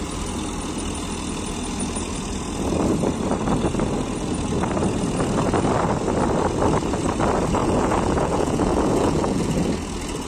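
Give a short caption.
Swaraj 855 tractor engine running a tractor-mounted soil loader.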